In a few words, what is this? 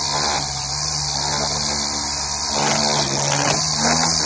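string trimmer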